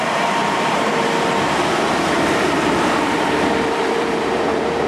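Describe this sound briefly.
Track maintenance machines running their engines as they travel along the rails in a convoy, the nearest one passing close by, making a steady, loud mechanical drone with a faint whine over it.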